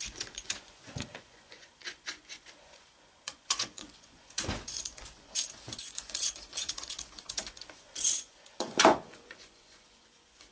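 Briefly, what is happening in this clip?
A ratchet clicks in quick runs while the bolts holding the back end of a Chevy starter motor are loosened.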